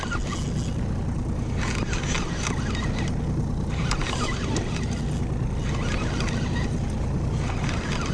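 2017 Evinrude E-TEC 90 hp outboard engine idling steadily with a low rumble, while a spinning reel is cranked to reel a hooked fish up from a vertical jig.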